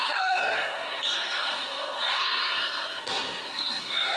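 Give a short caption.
Volleyball being played in a large sports hall: the ball is struck repeatedly in sharp slaps and thuds, with players calling out and voices in the hall between hits.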